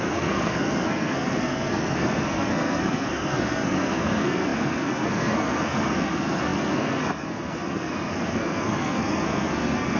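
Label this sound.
river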